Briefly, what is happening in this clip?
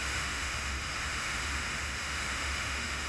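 Steady road and engine noise of a car cruising on a paved highway: a constant deep hum with tyre hiss above it, unchanging throughout.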